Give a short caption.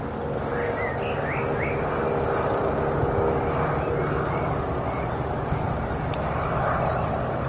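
A de Havilland Moth biplane's piston engine running steadily as the aircraft flies low past.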